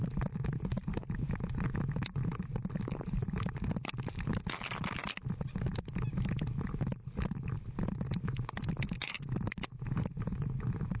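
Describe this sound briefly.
Heavy wind buffeting and rushing water on the microphone of an action camera riding low on a towed inflatable tube, a dense low rumble broken by constant slaps and crackles of water.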